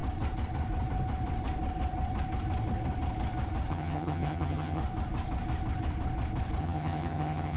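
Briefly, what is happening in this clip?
Fishing boat's engine running steadily under way, with a constant whine over the low engine noise.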